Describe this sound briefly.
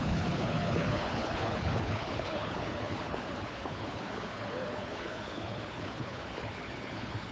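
Steady city street noise of traffic, picked up by a 1980s camcorder's microphone.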